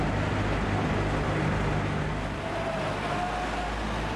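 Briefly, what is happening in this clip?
Diesel engines of a combine harvester and a farm tractor towing a trailer, running steadily at low speed as they drive past.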